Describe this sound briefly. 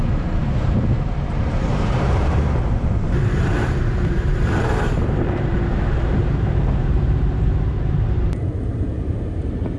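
Car driving over snowy streets, heard from inside the cabin: a steady low rumble of tyres and engine.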